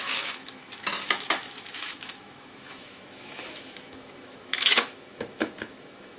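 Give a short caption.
Hands handling a cardboard phone box on a desk: a few short bursts of scraping and clicking.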